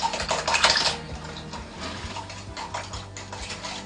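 A spoon clinking rapidly against the inside of a cup while stirring salt and sugar into rice vinegar to dissolve them. The clinks are busiest in the first second or so, then lighter.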